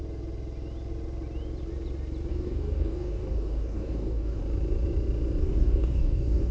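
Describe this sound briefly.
A vehicle driving, heard from a camera mounted on it.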